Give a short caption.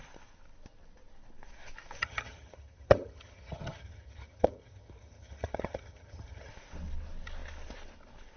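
Hands crushing and crumbling pressed baking soda, compacted clumps crunching and crackling as they break, with powder and small lumps falling back into a plastic tub. Irregular soft crunches over a steady powdery hiss.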